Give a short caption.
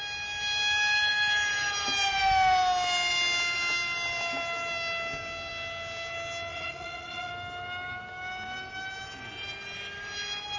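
3D-printed electric canard model airplane in flight: its electric motor and propeller give a steady, high-pitched whine that swells and fades as the plane moves around.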